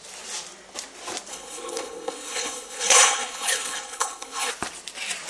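Brown packing tape being pulled off its roll and pressed around a small cardboard box, with rustling and clicks from handling the box. One loud sharp snap about two and a half seconds in.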